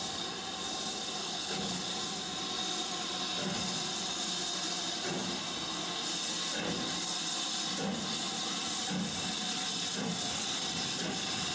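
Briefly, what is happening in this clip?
BR Standard Class 7 'Britannia' steam locomotive starting away with its train: a steady loud hiss of steam under the chuff of its exhaust. The beats come closer together as the engine gathers speed.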